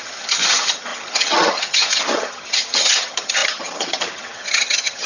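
Kitchen knife scraping and cutting the thick skin off a cassava root in short, uneven strokes, the skin peeling away from the flesh.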